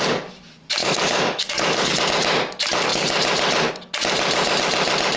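Single-trigger Nova N3 Hellion mechanical paintball marker fired as fast as the trigger can be ripped, on air alone with no hopper fitted. It comes in five quick strings of rapid pops with short breaks between, the last string the longest.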